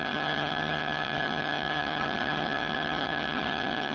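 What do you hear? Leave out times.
DCC sound decoder in an OO gauge model diesel locomotive playing a steady diesel engine idle through its small onboard speaker.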